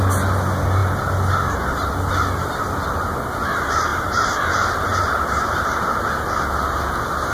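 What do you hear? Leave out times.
A large flock of crows cawing together in a steady, distant din of many overlapping calls.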